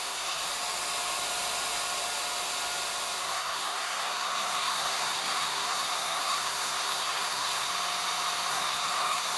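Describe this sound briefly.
Rowenta hair dryer running steadily: an even rush of air with a thin steady tone running through it.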